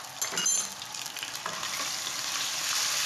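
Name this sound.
frying food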